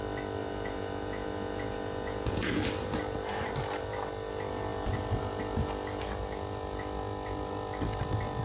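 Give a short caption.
Coffee machine's electromagnetic vibratory pump humming steadily under power.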